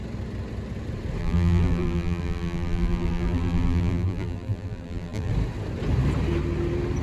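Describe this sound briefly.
Diesel engines of earthmoving machinery running steadily.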